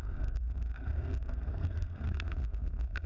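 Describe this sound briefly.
Steady, heavy wind rumble on the microphone mixed with tyre and road noise from a cyclocross bike being ridden, with scattered small knocks.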